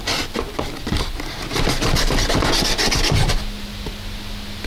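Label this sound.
cardboard box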